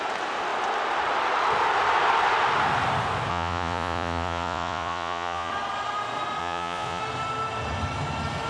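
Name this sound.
arena crowd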